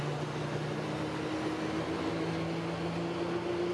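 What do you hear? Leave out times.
Diesel pickup pulling truck's engine at full power against a weight-transfer sled.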